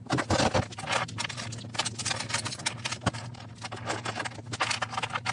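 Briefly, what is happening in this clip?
Scattered knocks, taps and clatter of hands working on a plywood flip-top tool cart and its metal hardware, with a few louder knocks, over a steady low hum.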